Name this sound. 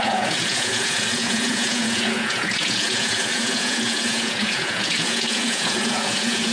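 water tap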